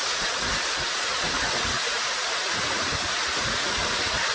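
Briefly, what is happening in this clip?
Steady rush of a waterfall pouring into a rock pool: an even roar of water at constant loudness.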